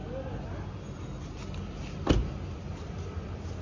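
A single sharp thump about halfway through, over a steady low hum.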